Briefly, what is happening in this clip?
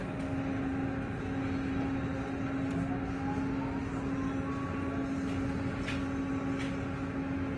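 Automatic tunnel car wash machinery running.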